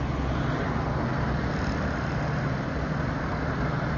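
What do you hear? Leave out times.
2001 Honda Foreman Rubicon 4x4 ATV's single-cylinder engine running while the quad is driven, its pitch rising and falling several times as the throttle is opened and eased off.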